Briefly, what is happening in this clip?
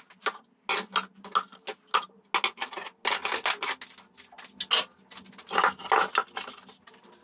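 Scattered light knocks and clicks.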